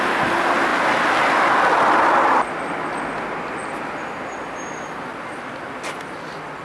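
A rushing outdoor noise that grows louder for about three seconds, then cuts off abruptly to a quieter, steady street-traffic noise.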